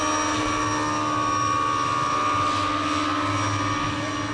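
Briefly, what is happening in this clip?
Large electric-powered scale RC model helicopter, an AgustaWestland EH101, flying by: a steady whine of motor and drive mixed with rotor noise. It swells and fades in loudness, and its pitch bends as it passes.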